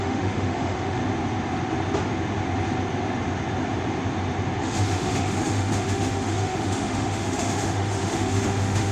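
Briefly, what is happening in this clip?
Stick (electric arc) welding: the arc's steady crackling hiss over a low electrical hum.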